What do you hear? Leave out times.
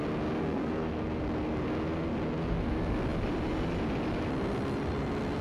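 Yamaha YZ250F single-cylinder four-stroke engine running under way, its note climbing slowly and steadily, with heavy wind rush on the helmet-camera microphone.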